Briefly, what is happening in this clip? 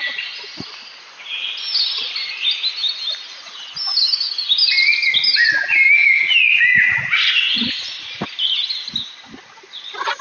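Birdsong: several small birds chirping and trilling in quick, gliding notes, busy throughout.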